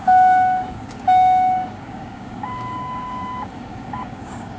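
Mercury Mountaineer's dashboard warning chime sounding twice, a second apart, each note fading away; then a steady, higher beep lasting about a second, and a short beep a little later.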